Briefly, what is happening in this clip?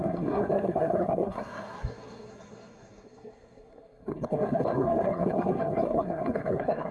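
Scuba diver breathing through a regulator underwater.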